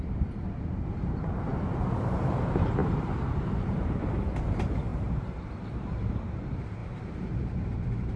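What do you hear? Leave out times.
Trackmobile railcar mover's diesel engine running with a steady low rumble as it pushes covered hopper cars.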